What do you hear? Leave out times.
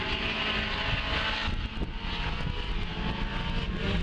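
A pack of small saloon race cars lapping a clay speedway oval, several engines running and revving at once, their pitches overlapping and rising and falling as the cars accelerate and lift through the bends.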